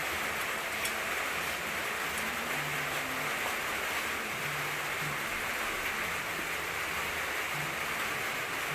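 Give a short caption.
Steady, even hiss of background noise.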